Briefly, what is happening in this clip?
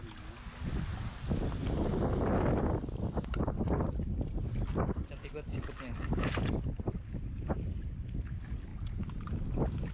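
Wind noise rumbling on the microphone, with scattered knocks and splashes of footsteps over coral rock and through shallow water on a reef flat at low tide.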